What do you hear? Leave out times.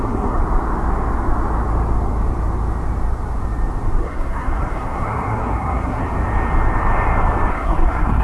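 Airbus A321 airliner on final approach. Its jet engines grow steadily louder as it closes in.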